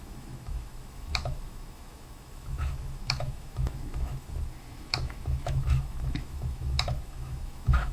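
Computer mouse clicks: about half a dozen sharp single clicks, a second or two apart, over a faint low rumble.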